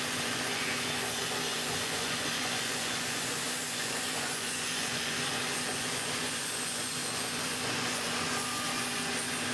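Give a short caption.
CNC router spindle milling a cylindrical workpiece turned on a rotary axis: a steady motor hum with a constant cutting hiss, unchanging throughout.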